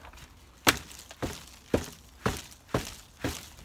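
Gloved hands patting and tamping loose potting soil down around a young tree in a plastic nursery pot: seven sharp pats, evenly spaced about two a second, starting about a second in.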